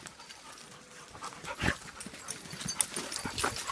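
Footsteps scuffing and crunching through dry fallen leaves on a woodland path, irregular and growing louder about one and a half seconds in, with a dog panting.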